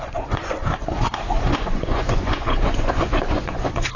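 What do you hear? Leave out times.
Close-miked crunching and chewing of frozen cherries: a dense, unbroken run of crisp crackles and bites.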